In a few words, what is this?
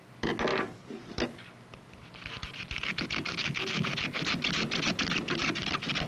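knife cutting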